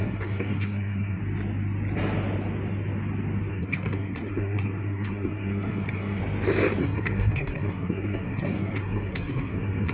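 Chopsticks clicking and clinking against a ceramic bowl while someone eats, with a steady low hum underneath.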